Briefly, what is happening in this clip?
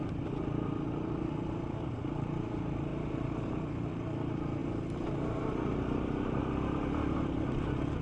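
Sport ATV engine running steadily under way, its note wavering a little with the throttle, over low wind rumble.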